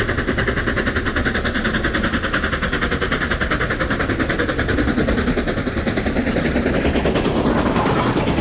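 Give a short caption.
A train running past on the rails.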